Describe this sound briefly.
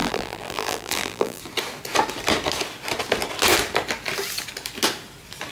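Blind-bag packaging being opened by hand: plastic wrapping crinkling and tearing, with many sharp clicks and snips.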